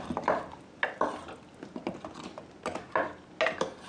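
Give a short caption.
Wooden spoon stirring meatballs and pineapple chunks in barbecue sauce in a ceramic slow-cooker crock.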